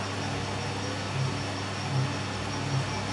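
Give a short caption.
Drum coffee roaster running.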